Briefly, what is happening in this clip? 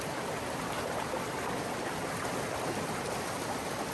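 Shallow creek water running steadily, with a few light splashes now and then.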